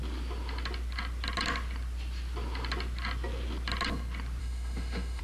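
Small metallic clicks and taps of a Sharps rifle's parts being fitted together by hand, with two sharper clicks about one and a half seconds in and again about four seconds in, over a low steady hum.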